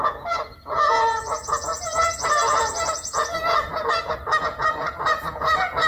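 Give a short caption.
Canada geese honking in rapid, repeated calls.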